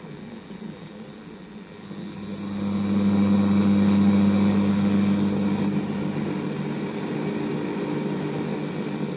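Long-wave AM radio reception from an Integral receiver's loudspeaker as the tuning knob is turned: a hiss of static swells about two seconds in, with a steady low hum under it, then eases off.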